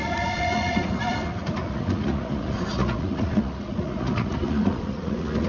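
Miniature railway train running on its track, heard from an open passenger car: a steady rumble with clicks of the wheels over the rails. The locomotive's whistle sounds once just after the start, lasting about a second and a half.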